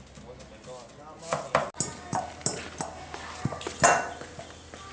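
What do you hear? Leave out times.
Pestle pounding mắc mật seeds and other spices in a mortar.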